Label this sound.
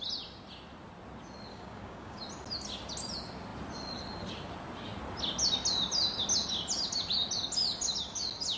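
bird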